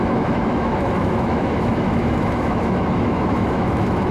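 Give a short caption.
Steady running noise of a JR East 701 series electric train heard from inside the car: wheels rolling on the rails at speed with a constant rumble.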